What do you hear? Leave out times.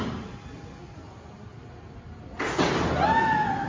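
Matugani roller coaster train in its station.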